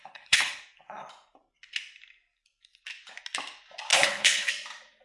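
Sharp knocks and clatter of a small handheld tool, a Boomerang line-cutter snip, being tossed and dropped onto hard surfaces. There are several separate hits, the loudest about half a second in, and a denser clattering stretch around three and a half to four and a half seconds in.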